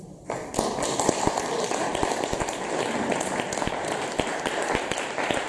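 Audience applauding, the clapping breaking out suddenly about half a second in and then holding at an even level.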